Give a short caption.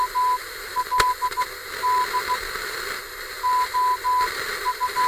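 Morse code: a single steady beep tone keyed on and off in groups of short and long beeps, over a continuous bed of radio static hiss.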